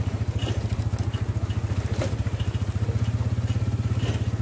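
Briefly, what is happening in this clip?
Motorcycle tricycle's engine running steadily at road speed, with the body rattling and clattering over the road.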